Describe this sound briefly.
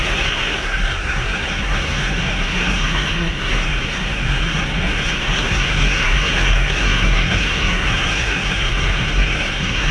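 Sport motorcycle running at a steady cruise, heard from an onboard camera: a steady engine hum under loud rushing wind and road noise.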